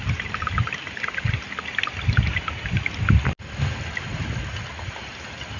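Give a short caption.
Coconut milk being poured through a metal strainer into a pot of glutinous rice, trickling and splashing, over an irregular low rumble.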